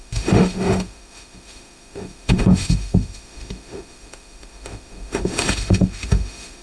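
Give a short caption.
Scattered metallic knocks, clinks and scraping as a rusty Vauxhall Signum brake caliper is turned over and worked at with a screwdriver in its piston bore, and tools are set down on the bench.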